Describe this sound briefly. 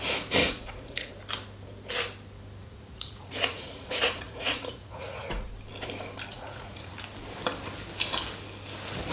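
Close-miked chewing and mouth sounds of a person eating.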